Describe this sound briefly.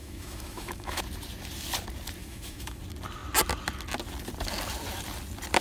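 Crinkling and rustling of a flex duct's foil-faced outer jacket and fibreglass insulation handled by gloved hands, with a few short, sharper rasps.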